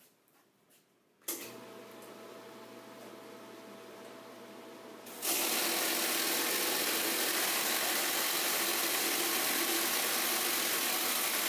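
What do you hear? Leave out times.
Tread band cutter's 5 hp single-phase electric motor switching on with a clack and running with a steady hum.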